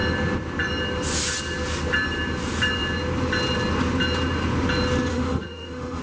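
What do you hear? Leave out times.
A train running past: the steady rumble of the locomotive and railcars.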